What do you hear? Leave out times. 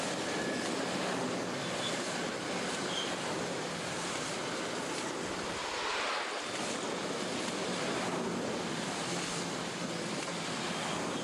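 Metra commuter train of stainless-steel bilevel cars.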